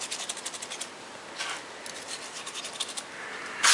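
Dry plov spice mix being rubbed between gloved fingers and sprinkled into the multicooker bowl: faint scratchy rubbing, densest in the first second, with a short louder hiss just before the end.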